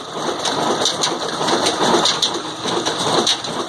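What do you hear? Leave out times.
Old single-cylinder horizontal diesel engine of the Ruston Hornsby 'desi' type, with heavy flywheels, running steadily with a rapid, even knocking beat.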